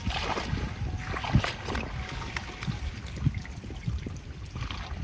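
Bursts of leafy rustling as armfuls of water spinach vines are pulled and gathered by hand, several times, over a low rumble of wind on the microphone.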